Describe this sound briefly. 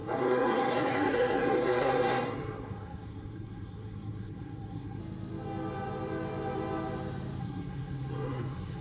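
Diesel locomotive horn blowing a series of blasts over the low rumble of the locomotive's engine.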